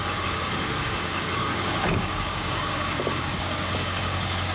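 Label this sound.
diesel engine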